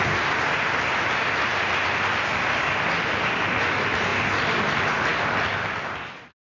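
Audience applauding, a dense, steady clapping that fades out and cuts to silence about six seconds in.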